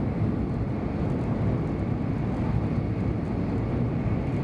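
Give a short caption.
Steady rumble of a 700 Series Shinkansen running at high speed, heard from inside the passenger cabin, with a faint steady high whine over it.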